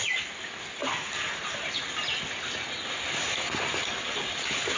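A few light clicks of fingers tapping and scraping food on a stainless steel plate, the sharpest near the end, over a quiet background with a few faint bird chirps.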